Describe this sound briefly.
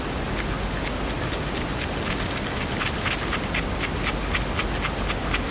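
Thin wooden stick stirring acrylic paint on a clear plastic sheet, mixing yellow ochre and white.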